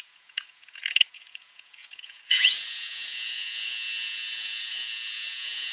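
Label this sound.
router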